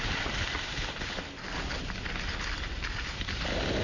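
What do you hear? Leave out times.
Wind buffeting the microphone of a camera on a downhill skier, with the hiss and scrape of skis carving over groomed snow that swells and fades with the turns.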